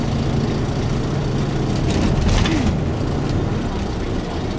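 Cabin noise of a shuttle bus in motion: a steady engine and road hum, with a short burst of noise about halfway through.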